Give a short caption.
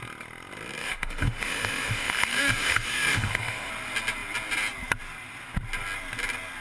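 Dirt bike engine ridden hard around a motocross track, its pitch climbing and dropping again and again as the rider accelerates and shifts, heard through a helmet-mounted camera along with frequent knocks from the bumps.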